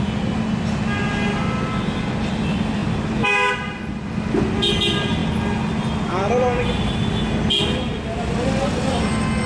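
Busy street traffic with a steady engine hum, broken by short vehicle horn toots about three times, the loudest a little before three and a half seconds in. Voices are in the background.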